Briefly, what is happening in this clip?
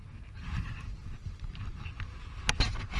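On-deck sounds aboard a fishing boat as a yellowtail is brought up over the rail.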